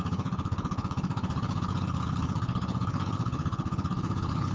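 Small open passenger boat's engine running steadily under way, a rapid, even chugging with no change in speed, with water rushing and splashing along the hull.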